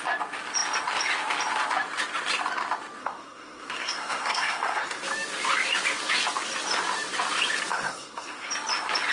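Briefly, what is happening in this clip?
Cat's Meow battery-powered cat toy running: its hidden wand scurries under the nylon skirt in bursts of rustling over a thin, steady motor whine.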